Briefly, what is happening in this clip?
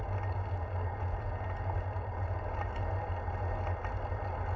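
Steady wind rush and road rumble picked up by a handlebar-mounted GoPro on a bicycle rolling along asphalt, with a deep, constant buffeting and a few small clicks and rattles from the bike.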